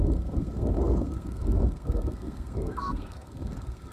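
Wind buffeting the phone's microphone, an irregular gusting rumble, with a brief pitched call about three seconds in.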